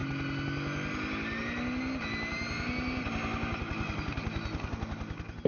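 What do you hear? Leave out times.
Race car engine revving up and down through the gears, heard from a distance, with a fast low flutter underneath.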